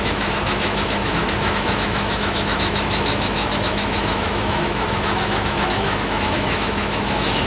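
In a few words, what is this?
marker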